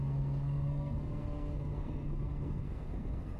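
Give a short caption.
Kawasaki Versys 1000 SE's liquid-cooled inline-four engine running at a steady cruising pace under heavy wind and road rush.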